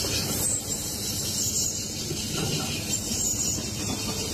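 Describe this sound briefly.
Aluminium kadhai spinning on a lathe while a hand-held cutting tool shaves its surface, a steady high metal-cutting hiss.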